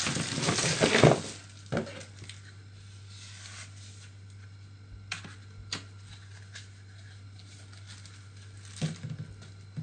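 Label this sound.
plastic packaging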